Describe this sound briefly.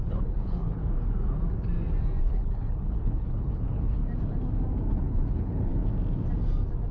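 Cabin noise in a car driving at highway speed: a steady low rumble of tyres on the road and the engine.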